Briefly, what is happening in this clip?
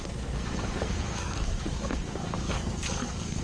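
Double-bladed kayak paddle strokes dipping and splashing in calm sea water, with many small splashes and drips over a steady low rumble.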